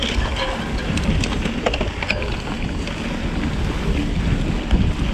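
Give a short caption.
Mountain bike rolling through tall dry grass.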